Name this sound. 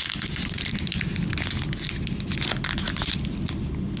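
card pack wrapper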